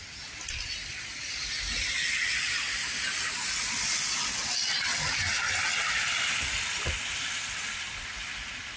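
Tyres hissing on a rain-wet road as a car passes, swelling for a few seconds and then fading away. A sharp click comes about half a second in.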